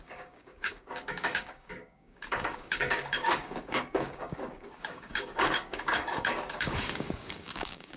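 Irregular clicks, knocks and rustling of clothing and fishing gear being handled close by, with a few sharper clicks near the end.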